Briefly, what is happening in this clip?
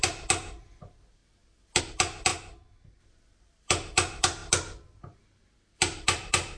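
Claw hammer striking a chisel to chop a hinge recess into a hard oak door frame.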